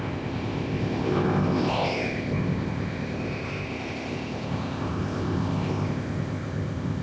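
A passing motor vehicle: its engine swells to a peak about one and a half seconds in, with a pitch that drops as it goes by, then settles into a steady drone.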